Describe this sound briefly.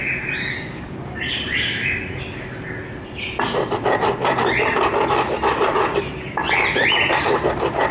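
A clove rubbed back and forth on a wet sharpening stone in a bowl of water, ground down into the water.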